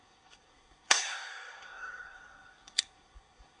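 A Glock 19 pistol shot from the draw, with the struck steel target ringing for about a second and a half. A second, shorter shot follows about two seconds later.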